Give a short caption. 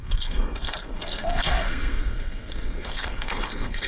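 Scattered small clicks and knocks of fishing gear being handled aboard a plastic kayak, over a steady low rumble of wind on the microphone.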